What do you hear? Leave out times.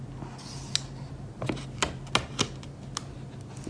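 Hands handling a smartphone and its cardboard box.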